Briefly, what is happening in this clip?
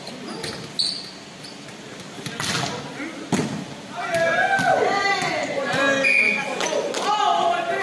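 Volleyball being bounced and struck on a sports-hall court, with players' indistinct voices and calls echoing in the hall. A few short high squeaks are heard along the way.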